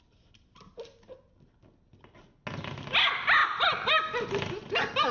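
Pembroke Welsh Corgi puppy yapping and barking in a quick run of short, high-pitched yaps, starting about halfway in after a quiet stretch with a few light clicks.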